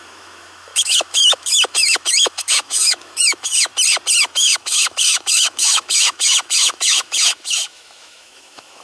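Predator call sounding a rapid run of shrill mouse squeaks, each falling in pitch, about four a second, starting about a second in and stopping after some seven seconds; it imitates a mouse in distress to lure a coyote.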